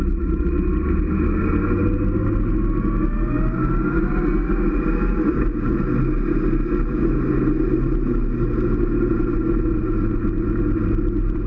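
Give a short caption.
Motorcycle engine running under way on a winding road, its pitch rising and falling several times with throttle and gear changes, over a steady low rush of noise.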